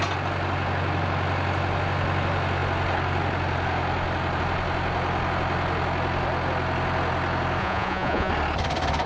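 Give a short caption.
Tractor engine running steadily as the rebuilt tractor loader drives and lifts a load of poles, its pitch shifting a few times.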